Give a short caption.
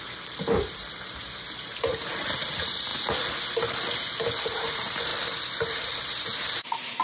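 Diced lamb sizzling in a Presto electric skillet now that most of its cooking water has boiled off, with a wooden spoon stirring and scraping the pan in scattered knocks.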